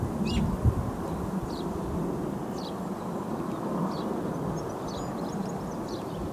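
Small birds chirping in short, scattered high calls over a steady low outdoor rumble, with a couple of soft low thumps in the first second.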